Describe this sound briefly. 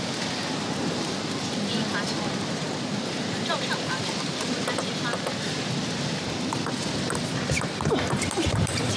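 Table tennis rally.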